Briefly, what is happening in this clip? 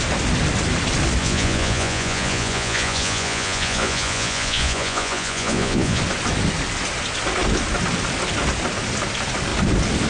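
Steady rain falling on a surface.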